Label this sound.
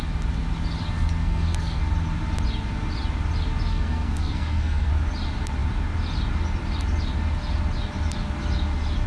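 background noise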